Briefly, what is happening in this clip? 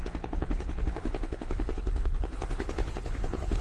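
Changhe Z-10 attack helicopter in flight: a rapid, continuous rotor beat over a steady low engine drone.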